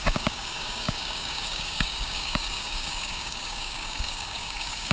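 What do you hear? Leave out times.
Water running from a hose into a Wubble bubble ball packed with water balloons, gurgling and bubbling with scattered small clicks and pops as it fills.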